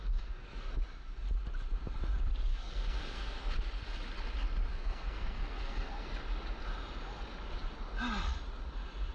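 Wind buffeting the microphone over the hiss of whitewater surf, with scattered short knocks. A brief falling vocal cry comes near the end.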